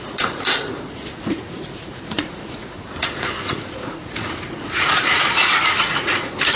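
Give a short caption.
Irregular sharp clicks and clinks of metal tools and bicycle brake parts being handled while a hydraulic disc brake is fitted.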